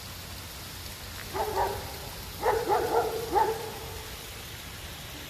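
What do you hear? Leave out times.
An animal calling in four quick runs of short, pitched notes over a steady faint hiss.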